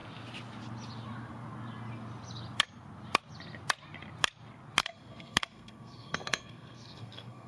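Hammer tapping a plastic pipe down into a hole in a wooden 2x4 block: six sharp knocks about half a second apart starting about two and a half seconds in, then a few lighter taps.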